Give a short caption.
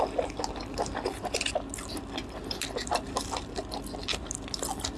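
Close-miked chewing and lip-smacking of grilled spiny lobster meat, with many sharp, irregular mouth clicks and the shell being broken open. A steady low hum runs underneath.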